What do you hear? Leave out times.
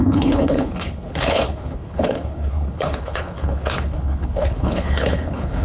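Irregular light clicks and taps of small objects being handled, over a steady low hum.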